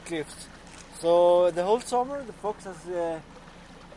On a sailing trip towards the old abandonned mining town, Grumant, polar foxes cross the landscape.
Longyearbyen, Svalbard and Jan Mayen, 10 September 2011, 15:30